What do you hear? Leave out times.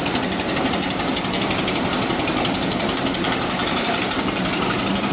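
A vehicle engine running steadily with a rapid, even knocking rattle.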